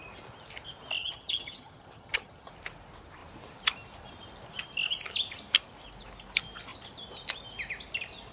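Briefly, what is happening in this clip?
Small birds chirping on and off, with scattered sharp crunches of chewing crispy breadcrumb-coated fried pork.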